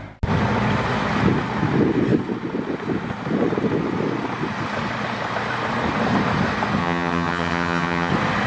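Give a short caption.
Loaded Hyundai dump truck's diesel engine running steadily as it drives along a muddy dirt track.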